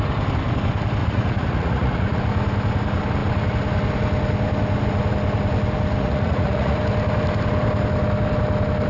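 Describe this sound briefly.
Honda ATV engine idling steadily close by, with a thin steady whine above the idle through most of it.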